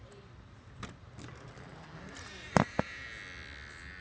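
A door being opened: two sharp latch-and-frame clicks about a quarter second apart, near three quarters of the way through, with a rushing hiss of outside air that starts just before them and runs on.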